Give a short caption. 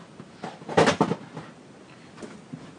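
A few scattered knocks and scuffs of someone moving about and handling a box.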